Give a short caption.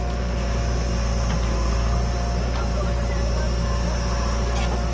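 Heavy diesel machinery running steadily at a low hum.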